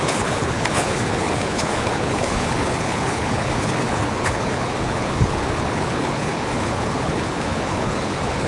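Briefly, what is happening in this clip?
Floodwater rushing down a desert wash, a steady roar of water.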